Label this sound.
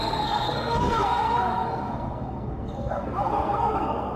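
basketball game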